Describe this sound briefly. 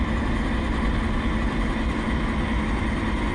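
Self-built 1:8 scale RC John Deere 9560R tractor running as it pushes sand with its front blade: a steady whine from its drive motors and hydraulics that drifts slightly in pitch, over a constant low rumble.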